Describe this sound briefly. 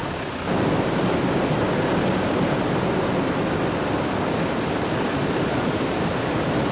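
Rushing roar of a swollen, fast river in spate.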